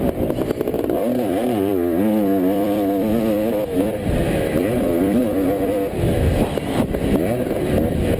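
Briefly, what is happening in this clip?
1983 Honda CR480 two-stroke single-cylinder motocross engine under hard riding, its note rising and falling again and again as the rider opens and closes the throttle.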